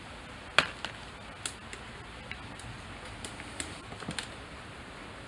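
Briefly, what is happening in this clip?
Light clicks and taps from electrical wires and a crimp terminal being handled, scattered irregularly over a faint steady hiss.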